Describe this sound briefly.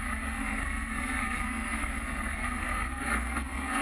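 Jet boat's engine running steadily with the boat under way, over the rush of water along the hull.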